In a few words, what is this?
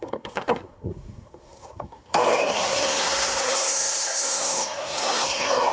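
miter saw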